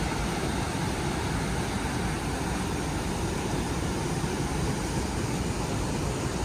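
Swollen river running in flood after a cloudburst: a steady, even rush of water.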